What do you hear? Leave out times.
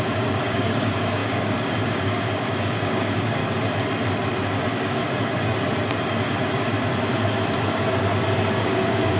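Steady whir and hum of a kitchen exhaust fan running.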